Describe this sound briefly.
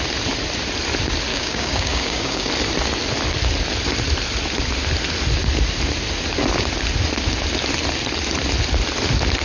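Heavy rain falling steadily, with many sharp ticks of drops striking right on the phone.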